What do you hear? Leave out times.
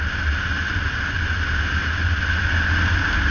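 Onboard sound of a riding motorcycle.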